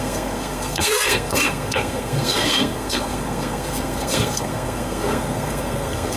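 Kitchen knife blade scraping and knocking on a plastic cutting board while gathering minced green onion. There are several short strokes, the loudest about a second in, and then a few lighter ones.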